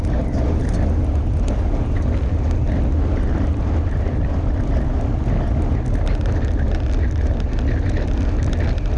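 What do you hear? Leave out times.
Wind buffeting the microphone of a bike-mounted action camera as a road bike rides at speed: a loud, steady low rumble.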